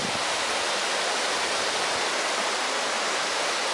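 Water pouring over a river weir: a steady, even rush of falling water.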